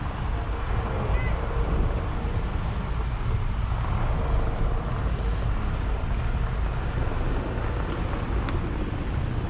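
Wind buffeting the microphone: a steady, fairly loud low rumble.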